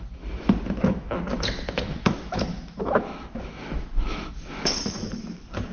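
Irregular handling sounds of wet clear paint protection film being pulled and stretched by hand over a car bumper: scattered soft knocks, rustles and crinkles, with a short squeak about four and a half seconds in.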